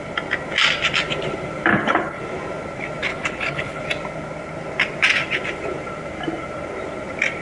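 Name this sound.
food handling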